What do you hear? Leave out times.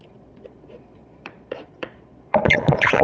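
Rotisserie chicken being pulled apart by hand: scattered soft clicks and tearing.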